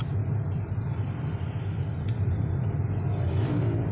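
Inside a moving car's cabin: a steady low engine-and-road rumble from a car whose engine has just been fully overhauled, out on a test drive. There is a sharp click just after the start, and a brief swell of rushing noise about three and a half seconds in.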